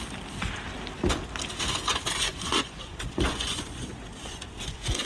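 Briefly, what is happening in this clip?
Irregular scraping and short knocks of hand tools digging into sand and gravel.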